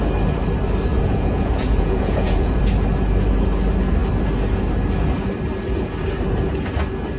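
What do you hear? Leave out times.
Express passenger train running on the rails, heard from on board: a steady rumble with sharp clicks and knocks from the wheels and coach.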